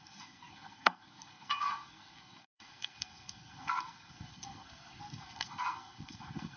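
Chickens clucking in short calls about every two seconds. A single sharp click comes about a second in, and herb stems rustle as their leaves are stripped off.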